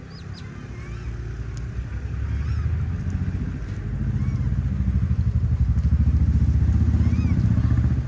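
A motor vehicle's engine running close by with a fast, even pulsing. It grows louder about three and a half seconds in and drops away near the end, with a few faint high chirps over it.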